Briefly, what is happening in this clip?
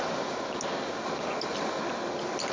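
Mechanical keyboard switches being handled and fitted into a key plate.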